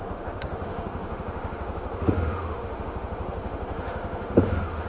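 Honda XRE 300's single-cylinder engine idling with a steady low pulse, swelling briefly twice, about two seconds in and near the end.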